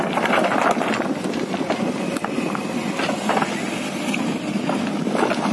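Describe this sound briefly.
Diesel engine of a JCB backhoe loader running steadily, with scattered short knocks.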